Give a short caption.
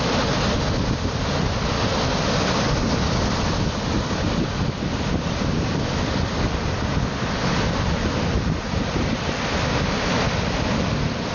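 Typhoon-force wind buffeting the microphone over rough surf.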